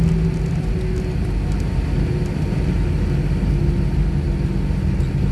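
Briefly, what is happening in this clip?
Cabin noise of an Airbus A320-214 heard from a window seat over the wing.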